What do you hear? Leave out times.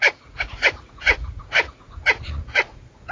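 Chukar partridges calling.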